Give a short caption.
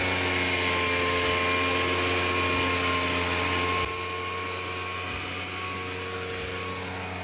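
Backpack motorized mist blower's small two-stroke engine running steadily at high speed while spraying, with a constant pitch.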